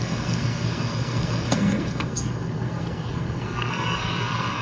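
A steady low mechanical hum with a few faint clicks around the middle, and a short burst of hiss about a second long near the end.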